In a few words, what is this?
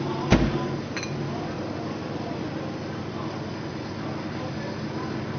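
motor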